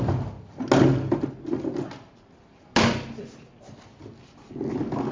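Small plastic wheelie bin being emptied into a large wheeled waste container: three loud knocks and clatters, about a second apart and then two seconds later, as the bin is tipped and banged against the container's rim and the rubbish drops in. A longer rumble follows near the end as the emptied bin is set down and moved.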